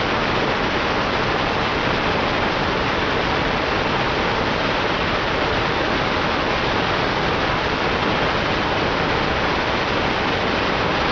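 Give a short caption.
Propellers and brushless motors of a 5-inch FPV quadcopter, heard through the onboard RunCam Split 2 camera's microphone as a loud, steady rushing hiss with a faint steady whine under it.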